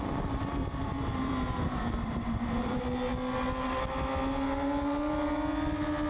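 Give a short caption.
Sportbike engine heard from onboard at racing speed.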